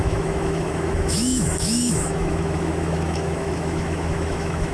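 Muddy floodwater of a flash-flood torrent rushing past, a steady rushing noise. About a second in come two short calls, each rising and then falling in pitch.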